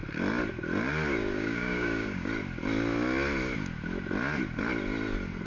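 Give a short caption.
Dirt bike engine revving up and easing off over and over, its pitch rising and falling with each burst of throttle and gear change, heard close from the rider's helmet.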